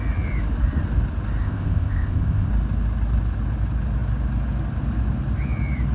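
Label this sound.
jet aircraft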